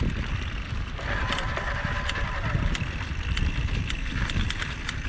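Electric-assist mountain bike ridden along a dirt singletrack: steady rumble of wind and tyres, with short rattles and clicks over bumps and a faint steady whine of the assist motor from about a second in.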